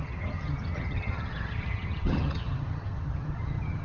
Spring, Sunday, late afternoon in an urban residential district. A plane, birds, cars, a motorcycle, a few people in a distance. Binaural recording, Soundman OKM II Klassik microphone with A3-XLR adapter and windshield, Zoom F4 recorder.
Kronshagen, Germany, 7 May